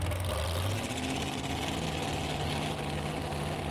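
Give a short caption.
Tractor-pull engines running at high power: first a tractor engine whose pitch steps up and down a few times.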